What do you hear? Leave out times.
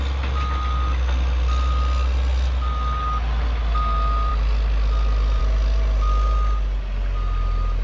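Caterpillar 120H motor grader running while it reverses.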